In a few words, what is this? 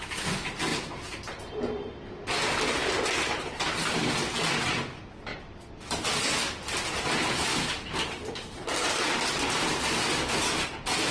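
plastic bag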